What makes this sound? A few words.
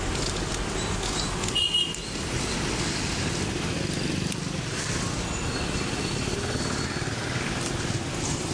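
street traffic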